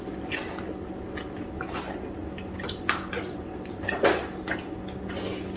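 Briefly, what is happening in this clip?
Close-up eating sounds: chewing, with scattered small crackles and clicks from picking at rice and crisp fried dried fish by hand on a plate.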